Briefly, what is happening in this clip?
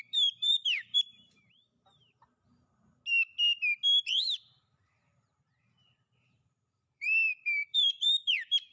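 Oriental magpie-robin singing.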